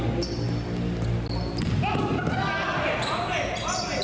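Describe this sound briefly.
Basketball being dribbled and bounced on a gym floor amid players' shouts and chatter, echoing in a large indoor hall.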